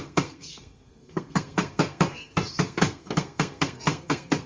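Knife chopping fruit on a wooden cutting board: quick, even strikes, about five a second, with a short pause about a second in.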